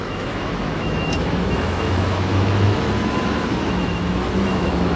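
Road traffic with a heavy vehicle's engine running and a reversing beeper sounding a high beep over and over.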